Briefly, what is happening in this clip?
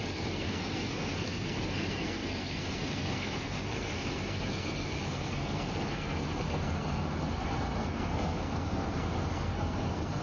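Panesar combine harvester running steadily in a paddy field: a constant low engine drone under a dense, even rattle of its cutting and threshing machinery.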